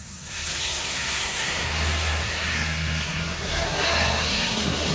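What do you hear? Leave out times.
Water spraying from a hose onto an aluminum boat hull, rinsing off acid aluminum brightener.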